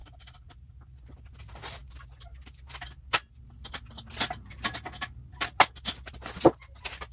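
Clicks, knocks and rattles of a WEN steel folding miter saw stand being handled and adjusted, its rails and clamp knobs being set. The knocks come thick and fast from about one and a half seconds in, with a few sharp ones standing out.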